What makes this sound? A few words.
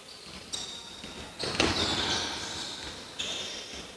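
basketball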